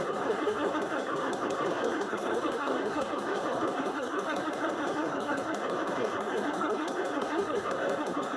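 Allis-Chalmers 940 wheel loader's diesel engine cranking over steadily on the starter in an even, rhythmic beat without catching: a cold start with no block heater.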